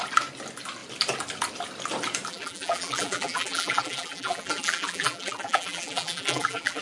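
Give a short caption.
A silicone-coated balloon whisk beating a runny egg mixture in a cut-glass bowl: rapid, irregular wet sloshing with light clicks of the whisk against the glass.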